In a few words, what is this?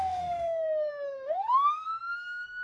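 siren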